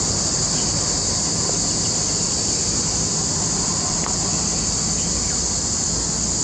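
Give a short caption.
A steady, high-pitched drone of insects chirring in roadside scrub.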